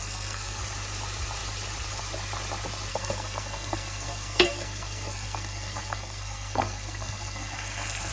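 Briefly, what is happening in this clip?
Handesh batter deep-frying in hot oil in a frying pan: a steady sizzle and bubbling, with a few sharp clicks.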